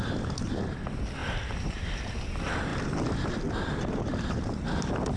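Mountain bike descending a dirt trail at speed: a steady rush of wind on the microphone over tyres rolling on dirt, with a few sharp clicks and rattles from the bike.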